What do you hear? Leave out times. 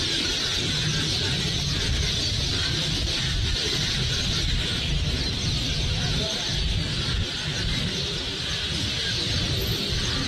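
Dense early-morning chorus of many birds chirping together, over a low, uneven rumble of wind on the microphone.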